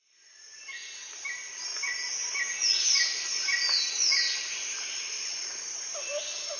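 Nature ambience of birds calling over a steady high insect drone, fading in from silence over the first second. A short chirp repeats about twice a second, and a lower call starts repeating quickly near the end.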